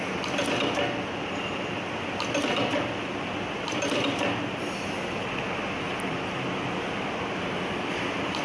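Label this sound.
corner pasting machine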